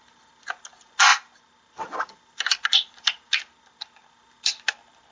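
Scattered sharp clicks and light knocks of hard plastic as batteries are fitted into a Kamen Rider Ryuki Dragvisor toy gauntlet, irregular, the loudest about a second in.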